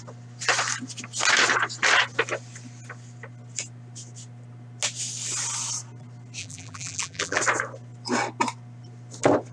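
A printed paper sheet being handled on a tabletop: irregular rustles and scrapes, a longer slide about four and a half seconds in, and a sharp tap about a second before the end, the loudest sound.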